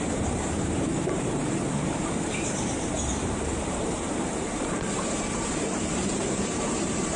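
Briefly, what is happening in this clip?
Steady background hum and hiss of shop ambience.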